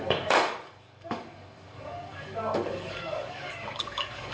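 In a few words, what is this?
stirring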